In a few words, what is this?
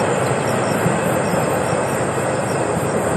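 insect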